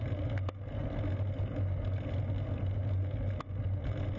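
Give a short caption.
Steady, loud low rumble of wind and road vibration picked up by a seat-post-mounted action camera on a bicycle rolling along a paved trail, with a few faint knocks from bumps.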